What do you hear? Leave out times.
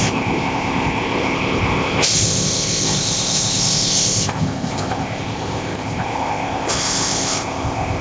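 Kitchen towel roll bundle packaging machine running.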